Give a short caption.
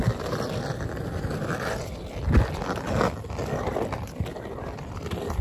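Skateboard wheels rolling on an asphalt street, a steady rumbling noise.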